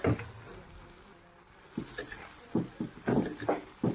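Metal ladle scraping and knocking against a metal pot as chilli powder is stirred into frying onions: one knock just after the start, then a run of quick stirring strokes over the last two seconds.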